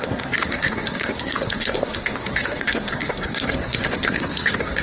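A small dog lapping a thick, frothy drink from a glass: quick, irregular, wet tongue clicks and slurps, several a second.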